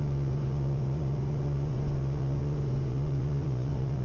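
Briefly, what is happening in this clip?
Helicopter heard from inside the cabin: a steady drone of engine and rotors with a strong low hum.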